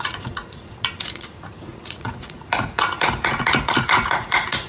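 A metal spoon beating the back of a halved pomegranate held over a steel bowl, knocking the seeds loose: a fast run of sharp taps, about six a second, starting about halfway through. Before it come a few faint clicks from a knife scoring the rind.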